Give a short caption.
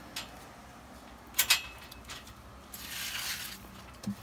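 Steel spanners clinking and ringing against the bolts and steel manway lid of a buried fuel tank as the bolts are tightened. There are a few sharp metal clinks.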